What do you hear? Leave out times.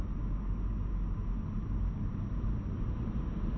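A car driving: a steady low engine and road-noise rumble.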